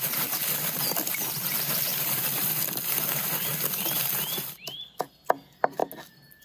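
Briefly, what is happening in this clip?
Food-prep clicks and knocks of a spoon against a glass bowl and a knife on a wooden chopping board. A small bird sings several short runs of quick falling notes.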